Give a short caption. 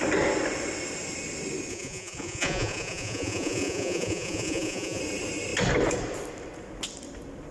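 Linde E50L electric forklift's hydraulic lift pump motor whining steadily as the mast raises.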